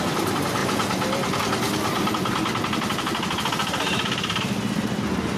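An engine running steadily with a rapid, even knocking rhythm, over busy street noise.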